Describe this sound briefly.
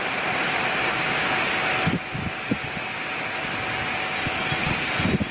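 KRL electric commuter train running through the station in heavy rain, under a steady hiss of rain and running noise.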